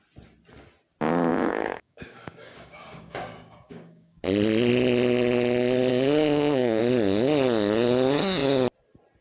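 Comic fart sounds. A short, loud fart comes about a second in, and a long wavering fart lasts about four and a half seconds before cutting off abruptly. Faint rustling can be heard between them.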